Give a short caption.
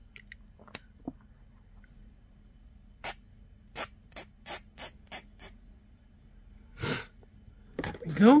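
Scattered short, sharp clicks and taps of small stamped metal pieces and a metal file being handled and set down, some in quick clusters of several clicks, against a faint hiss.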